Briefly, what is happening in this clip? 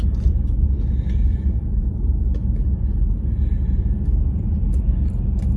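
Steady low rumble inside a parked car's cabin, with faint scattered clicks and soft chewing sounds.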